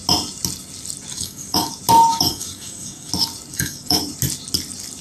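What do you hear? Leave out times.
Metal fork clinking and scraping against a ceramic bowl while mixing noodles with sauce.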